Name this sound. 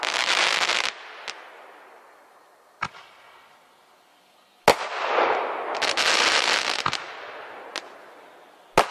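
firework shell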